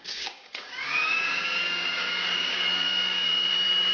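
Moulinex food processor: a few short knocks, then about a second in the motor starts with a quickly rising whine that settles into a steady high hum as it grinds garlic into flour and salt.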